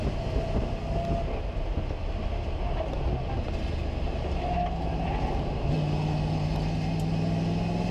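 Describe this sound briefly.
Race car engine heard from inside the stripped cabin, running hard on track. Its pitch climbs in long rises and drops back several times as the car accelerates and slows, over steady road and wind noise.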